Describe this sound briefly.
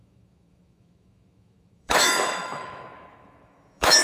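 9mm Glock 19 pistol shots, each followed closely by the ring of an AR500 steel silhouette target being hit. There are fourteen shots in strings.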